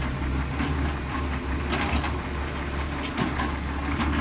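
Heavy truck engine idling, a low steady rumble, with scattered light clicks over it.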